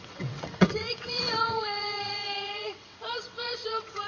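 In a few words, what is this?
singing voice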